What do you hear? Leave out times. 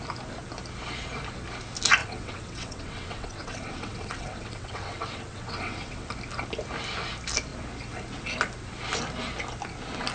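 A person chewing a mouthful of barbecue pork-chop taco in a soft flour tortilla, with irregular wet smacks and clicks of the mouth.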